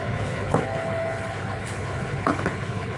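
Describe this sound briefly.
Cardboard earbud box being handled and opened.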